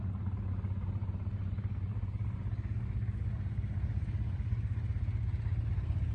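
Engine running steadily with a deep, fast, even chug.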